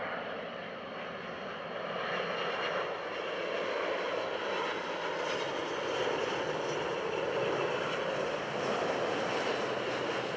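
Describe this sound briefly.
Twin-engine jet airliner, a Korean Air Airbus A330, on final approach with gear down.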